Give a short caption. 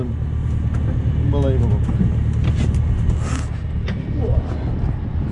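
Muffled voices over a steady low rumble, with clicks and rustles of a headset lead and the camera being handled.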